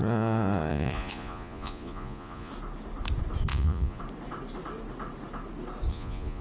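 Light clicks and taps of an iPod Classic's metal and plastic housing parts being handled during reassembly, with one dull thump and click about three and a half seconds in. A short hummed voice sound in the first second.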